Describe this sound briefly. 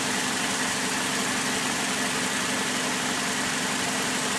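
High-speed braiding machine running steadily: a dense, even mechanical noise with a steady hum.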